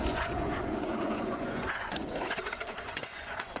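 Stunt scooter's small hard wheels rolling over rough asphalt, followed from about halfway by a quick run of clattering knocks as the scooter and rider come down on the road in a whip trick that is nearly landed.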